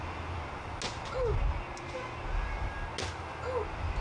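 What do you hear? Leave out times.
Bean bags landing one after another on a cornhole board.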